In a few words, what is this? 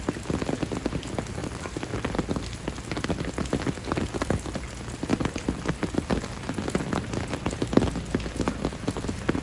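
rain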